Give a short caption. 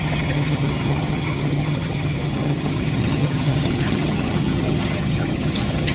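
Small steam launch running across a lake: a steady low hum with water noise, growing a little stronger later on.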